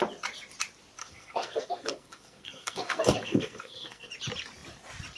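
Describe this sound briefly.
Young broiler chickens clucking and peeping throughout, with frequent sharp taps and rustles as they peck feed from a plastic pan feeder and shuffle in straw.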